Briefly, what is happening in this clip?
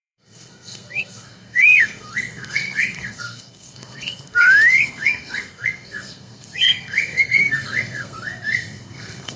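Cockatiel whistling: short rising and falling whistled phrases repeated again and again, with a few sharp clicks in between.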